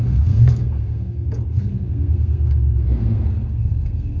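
Rover 3500's V8 engine idling steadily, with three sharp clicks of the steering-column light stalk being worked in the first three seconds.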